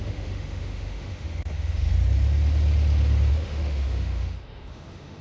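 Road traffic rumble from a vehicle passing on the street. It builds to its loudest around the middle, then drops away abruptly about four and a half seconds in.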